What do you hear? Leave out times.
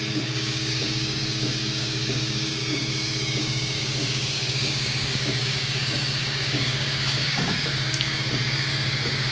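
3D printer at work: a steady hum from its fans.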